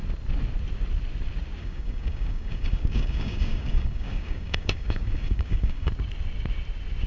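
Wind buffeting the microphone as a steady low rumble, with a few sharp clicks about five seconds in.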